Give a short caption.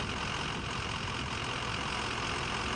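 1977 Ford F-250's gas engine running hard and steadily under load while pulling a weight-transfer sled.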